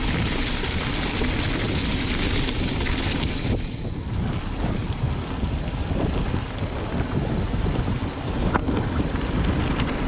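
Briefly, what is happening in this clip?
Mountain bike descending fast: tyres rolling and crunching over leaf litter and gravel, wind rushing over the action camera's microphone, and the bike knocking over bumps.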